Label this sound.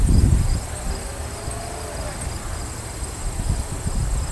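cricket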